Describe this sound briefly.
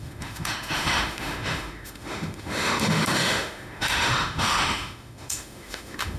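Hi-Capa airsoft pistol being reassembled by hand, its slide fitted onto the frame: scattered clicks and sliding, handling noises.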